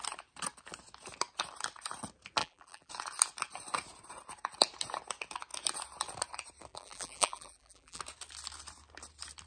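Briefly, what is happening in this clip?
Thin kami origami paper rustling and crinkling as it is folded and creased by hand.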